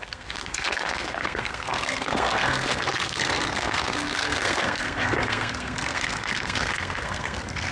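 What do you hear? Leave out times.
Meat sizzling and crackling on a hot grill, a dense irregular crackle throughout.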